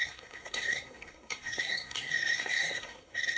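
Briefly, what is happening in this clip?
Wooden tank tracks running: many small clicks of the wooden track links passing over the sprocket and road wheels, with a sustained high squeal.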